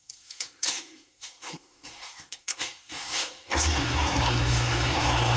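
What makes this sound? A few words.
metal lathe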